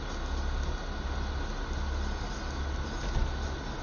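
Steady low rumble of a car driving, heard from inside the car: road and engine noise, even throughout.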